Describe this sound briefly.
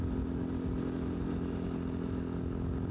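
Motor scooter engine running at a steady cruising speed, heard from on board over heavy wind and road noise.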